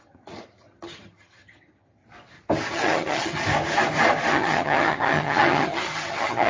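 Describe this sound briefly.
Plywood board being hand-sanded with sandpaper on a sanding block.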